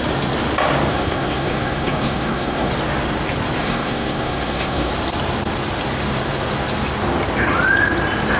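Bedmi pooris deep-frying in hot oil in a kadhai on a medium flame: a steady sizzling hiss. About half a second in there is one sharp metal clink, and a few lighter ticks follow as the wire-mesh skimmer touches the pan. Near the end come a few short rising tones.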